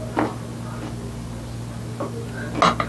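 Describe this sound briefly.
Metal spoon or fork clinking against a ceramic bowl: a couple of light clicks.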